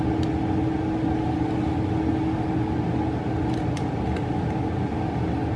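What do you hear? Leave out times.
A steady mechanical hum with one constant low tone.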